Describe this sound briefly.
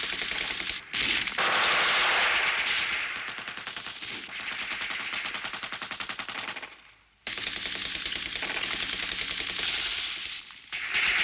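Sustained automatic gunfire.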